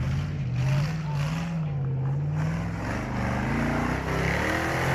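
Off-road trial buggy's engine revving hard under load as it climbs a steep dirt slope. The engine pitch wavers up and down, then rises steadily over the last couple of seconds.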